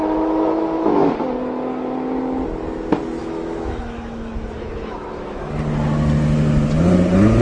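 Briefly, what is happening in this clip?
Cars launching hard in a drag race: a Nissan 200SX with a swapped, big-single-turbo RB25DET straight-six, and a Mercedes C63 AMG estate, accelerate flat out, rising in pitch through several upshifts before fading away down the strip.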